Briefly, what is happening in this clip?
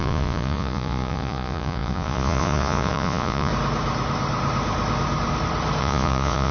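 On board a MAN 18.220LF single-decker bus under way: the diesel engine and drivetrain run steadily, swelling and easing with the driving.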